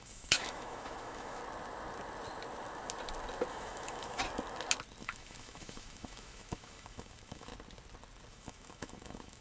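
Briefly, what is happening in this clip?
A gas lighter clicking and hissing while it lights the fuel tablet in a small folding pocket stove: sharp clicks.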